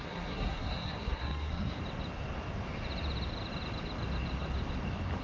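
Night insects trilling in quick, high pulsed runs of about two seconds each, over a steady high tone and a low outdoor rumble.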